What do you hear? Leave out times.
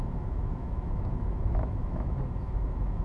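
Low rumble of a car driving slowly through city streets, heard from inside the cabin.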